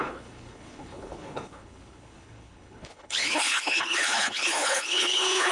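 Handheld rotary tool with an abrasive cutoff wheel starting up about three seconds in and grinding through a steel nail, a steady high whine that wavers in pitch as the wheel bites. Before it, a light click and a few faint handling sounds.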